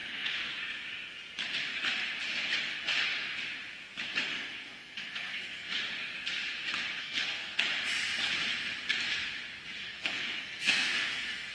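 Padel balls struck by rackets and bouncing on the court and glass walls in a large indoor hall: a string of sharp, irregularly spaced pops and thuds over a steady hall hiss.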